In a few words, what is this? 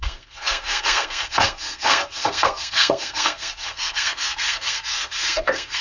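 scrubbing brush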